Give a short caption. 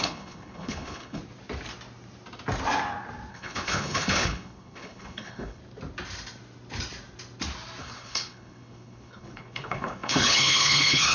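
Scattered knocks and scrapes of someone moving about among attic rafters and onto a ladder.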